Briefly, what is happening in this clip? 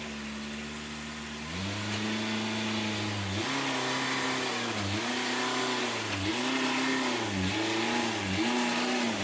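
1962 Land Rover Series 2A's 2.25-litre four-cylinder diesel engine running while the truck is manoeuvred forward and back, its revs rising and dipping again and again, with a steadier stretch at low revs late on.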